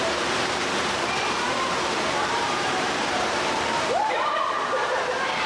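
Steady rush of running water at a shallow animal touch pool, with a little sloshing as hands move in the water.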